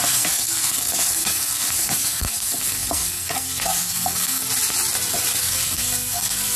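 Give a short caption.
Julienned ginger and browned garlic sizzling in hot oil in a nonstick pan, with a spatula scraping and tapping against the pan as it is stirred.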